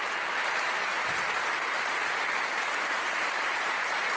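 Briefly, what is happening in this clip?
A large audience applauding, one long steady round of clapping.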